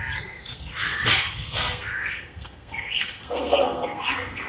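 Several birds chirping and calling, short curved calls repeated in quick runs, busiest in the second half.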